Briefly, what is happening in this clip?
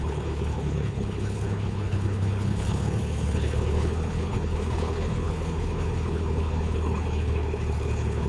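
Kubota utility vehicle's engine running steadily under load as it pulls on a winch cable to drag a hung-up tree, its pitch shifting a few times.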